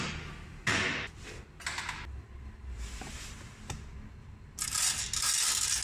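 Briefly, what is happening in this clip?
Ruble coins clinking and clattering as they are scooped by hand from the plastic coin trays of mechanical vending machines, in several separate bursts.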